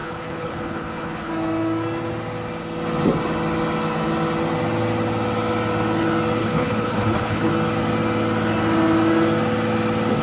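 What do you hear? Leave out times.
Emissions-deleted diesel engine of a Tigercat 880D log loader running at idle.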